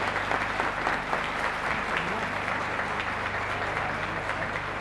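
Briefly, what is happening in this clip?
Audience applauding.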